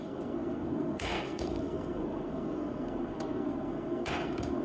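A hand hammer strikes a freshly twisted octagonal steel bar laid on a wooden stump, knocking it straight. There is a heavy blow about a second in with a light tap just after it, and another blow about four seconds in.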